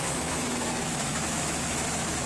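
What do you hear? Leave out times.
A few light clicks.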